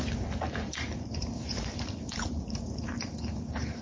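A person chewing a mouthful of gyoza (a pan-fried dumpling) with the mouth closed, quietly, with a few short faint clicks.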